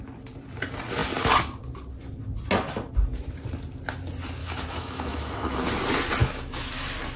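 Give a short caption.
Side zipper of a Demonia Camel 202 platform boot being pulled open and closed in several short rasping strokes.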